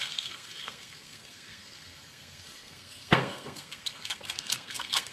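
Milk poured from a glass measuring cup into a glass bowl of beaten eggs, a soft splashing at first. A sharp knock comes about three seconds in, then a wire whisk beats the custard, its rapid strokes clicking against the glass bowl.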